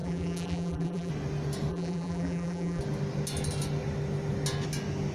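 Arc-welding machine humming steadily at idle with no arc struck, with a few light metallic ticks and clicks.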